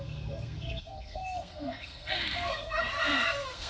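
A rooster crows one long call about two seconds in, among short clucking notes from chickens.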